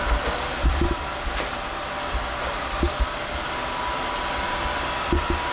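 Clien R9 robot vacuum running while it cleans: a steady suction hum with thin whining tones, and a few dull low knocks.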